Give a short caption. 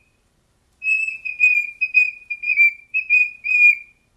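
Young male cockatiel singing to its reflection in a mirror, in three phrases of clear whistled notes held at much the same pitch.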